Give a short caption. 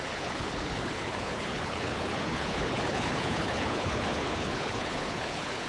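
Sea surf breaking on a sandy beach.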